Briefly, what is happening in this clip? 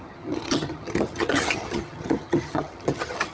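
Cardboard box being opened by hand: flaps pulled open with irregular rustling and scraping, and sharp clicks and knocks as the packed hedge trimmer shifts inside.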